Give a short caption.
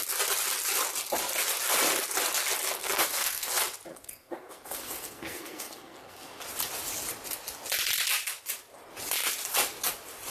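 Packaging around a speaker control pod being ripped open by hand and with teeth: irregular crinkling and tearing.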